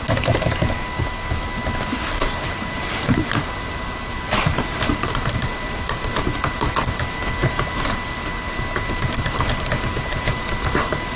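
Computer keyboard typing: faint, irregular key clicks in short runs with brief pauses between them.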